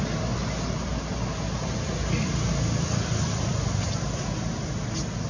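Steady background noise like distant road traffic: a constant low rumble under an even hiss, with a couple of faint clicks in the second half.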